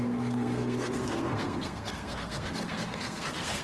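Dogs' paws scratching and scrabbling at a fabric cushion on a leather couch during puppy play: a run of faint, soft scratches. A steady low hum stops about a second in.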